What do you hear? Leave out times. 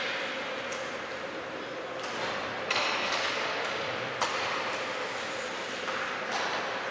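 Ice hockey play in a rink: skates scraping on the ice over a steady hum, with several sharp knocks of sticks, puck or boards.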